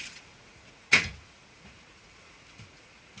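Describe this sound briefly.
Sharp plastic clicks and rattles from the imaging units of a Konica Minolta bizhub C252 colour copier as they are unlatched and slid out of the machine one by one.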